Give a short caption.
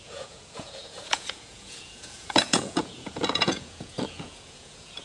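Wooden hive frames clattering and knocking as they are handled and fitted into a nuc box: a few scattered clicks.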